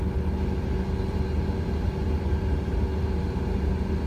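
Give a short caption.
Airliner cabin noise while taxiing.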